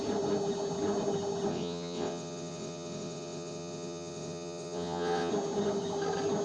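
CNC milling machine engraving a metal plate with a fine engraving bit: a steady spindle hum under a rough scratching cut. About one and a half seconds in, the cutting noise drops away and a whine rises and holds for some three seconds, then the scratching cut resumes.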